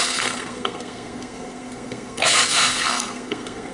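Herb-and-vinegar dressing splashing in a plastic food-processor bowl as it is given a short pulse, with one brief burst of sloshing about two and a half seconds in.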